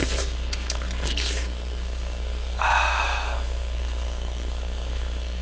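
Eating tray jjajangmyeon: faint clicks and scrapes of a utensil against the plate, then a short slurp of noodles about two and a half seconds in.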